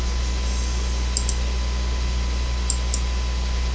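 Two quick double clicks of a computer mouse, about a second and a half apart, over a steady low electrical hum.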